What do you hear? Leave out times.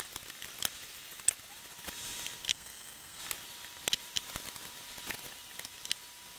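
Sped-up rustling, tapping and clicking of hands folding and sealing egg roll wrappers on a countertop.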